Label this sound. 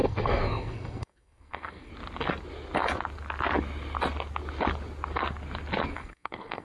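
footsteps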